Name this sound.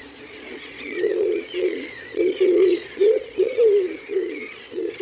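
pigeon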